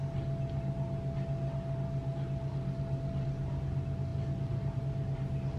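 Steady machine hum: a low drone with a thin, higher steady tone above it, holding at an even level throughout.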